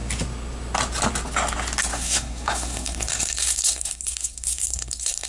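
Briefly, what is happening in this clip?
Trading-card pack wrapper being torn open and crinkled by hand, in irregular crackly bursts with a couple of quieter pauses.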